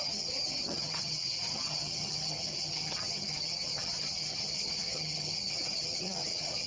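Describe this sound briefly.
Insects chirring in a steady, continuous high-pitched drone that never lets up.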